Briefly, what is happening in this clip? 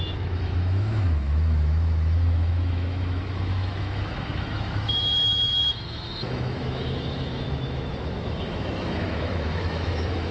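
Heavy, slow-moving road traffic: a steady low rumble of truck and car engines, with short vehicle horn toots now and then.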